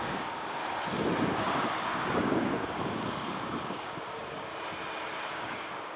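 Airbus A320neo on final approach, its Pratt & Whitney PW1100G geared turbofans giving a steady distant rushing hum. Wind buffets the microphone, in heavier gusts from about one to three seconds in.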